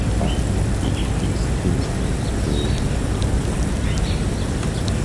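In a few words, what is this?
ambience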